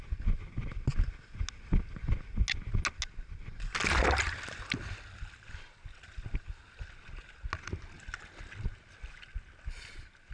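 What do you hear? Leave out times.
Runners wading through a muddy stream, water sloshing and splashing irregularly around their legs with each stride.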